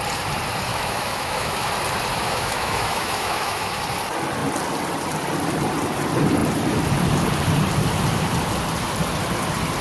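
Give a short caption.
Heavy rain falling steadily onto a concrete rooftop and its surroundings, an even hiss of rain throughout.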